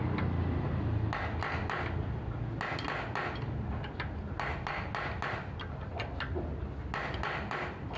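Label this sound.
hammer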